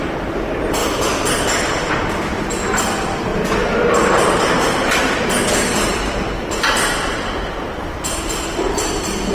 cathedral renovation, Torun Poland
sounds of the renovation work inside the cathedral